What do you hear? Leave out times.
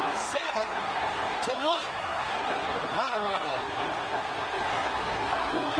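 Arena crowd cheering and roaring steadily after a home goal.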